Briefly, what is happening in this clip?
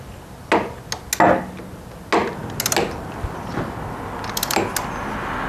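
Ratchet torque wrench clicking as it tightens the handlebar riser clamp bolts to torque.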